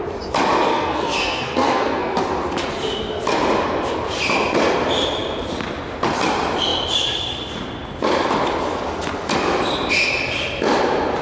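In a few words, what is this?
tennis ball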